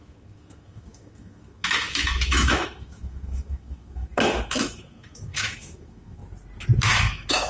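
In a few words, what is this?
handling noise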